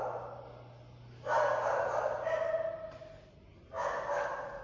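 A dog howling in long, drawn-out cries, one after another, each held for a second or two. A new howl starts about one and a half seconds in and another near the end.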